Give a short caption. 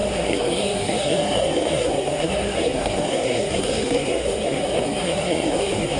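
Go-kart engine running at racing speed, its pitch rising and falling over and over as the kart speeds up out of the corners and slows into them, heard from the driver's helmet over a steady low rumble.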